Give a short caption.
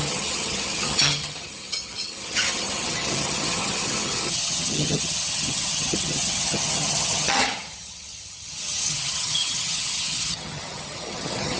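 Tire-changer work.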